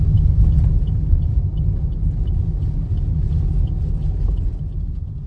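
Road noise inside a moving car's cabin: a steady low rumble of engine and tyres, easing off a little near the end. A faint regular ticking runs through it, about two or three ticks a second.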